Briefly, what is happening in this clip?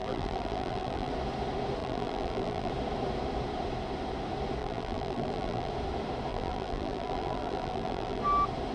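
Steady rush of air over the canopy of a Grob 103 glider in flight, heard inside the cockpit.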